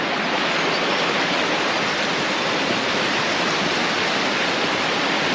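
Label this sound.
stream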